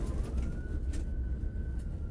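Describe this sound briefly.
Tram running along the track, heard from on board: steady low rumble of wheels on rails.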